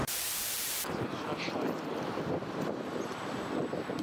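A burst of even hiss lasting just under a second near the start, then outdoor ambience with wind buffeting the microphone.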